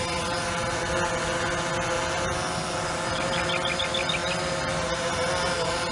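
DJI Phantom 3 Standard quadcopter hovering overhead, its four propellers giving a steady, high-pitched hum made of several layered tones.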